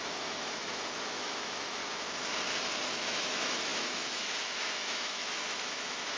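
Raw chicken pieces sizzling in hot oil with garlic and curry paste in a pan, stirred with a wooden spatula. Near the end a low steady hum comes in, followed by a single click.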